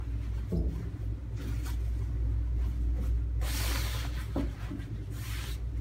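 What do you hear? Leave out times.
Surgical gown being folded and smoothed by hand on a drape-covered table: soft fabric rustling and sliding.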